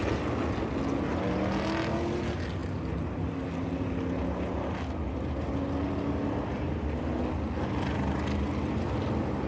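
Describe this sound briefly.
Several NASCAR Cup Series stock cars' V8 engines running at low speed as the cars roll past one after another. Their engine note rises and falls as each goes by.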